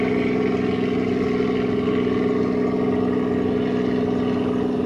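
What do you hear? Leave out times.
Robinson R44 II helicopter in flight: the steady hum of its rotor and six-cylinder Lycoming piston engine, fading slowly as it flies away.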